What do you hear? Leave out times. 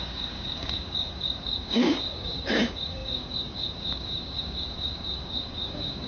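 Insects chirring steadily in one high, fast-pulsing note over a low background rumble.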